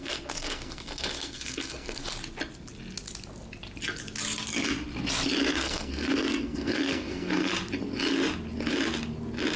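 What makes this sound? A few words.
chewing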